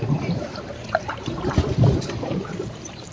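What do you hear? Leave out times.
Floodwater trickling and lapping, with scattered small splashes and knocks.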